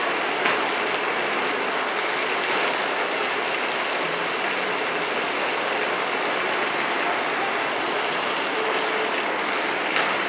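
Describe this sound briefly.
Heavy rain falling steadily on a street and pavement, an even hiss of rain on wet surfaces. A few brief louder taps stand out.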